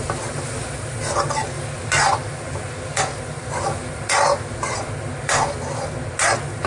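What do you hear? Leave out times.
Green peas being stirred and sautéed in spiced tomato masala in a kadhai.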